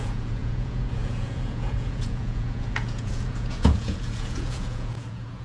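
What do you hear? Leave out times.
Light handling noises of a drywall panel held against the wall and marked with a pencil.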